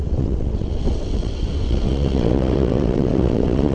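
Wind buffeting the microphone of a camera mounted on the outside of a moving vehicle, a loud, steady rumble.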